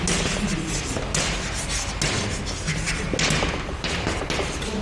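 Chalk writing on a blackboard: irregular sharp taps as the chalk strikes the board, with scratchy strokes between them.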